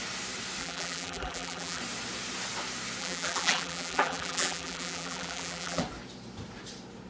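Skillet of food sizzling on the stove with a steady hiss, with a few sharp clinks of utensils about three and a half to four and a half seconds in. The hiss cuts off suddenly with a thump about five and a half seconds in.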